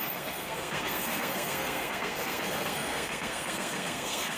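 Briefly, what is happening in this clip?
Container wagons of a long freight train rolling past in a steady stream, wheels clattering over the rail joints without letup.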